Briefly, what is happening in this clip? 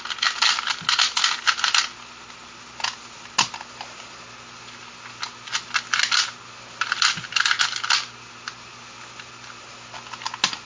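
A 2x2 puzzle cube being turned by hand while it is solved.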